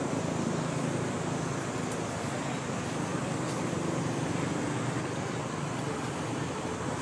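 Steady outdoor background noise: a constant low rumble with a hiss over it, without distinct events or clear animal calls.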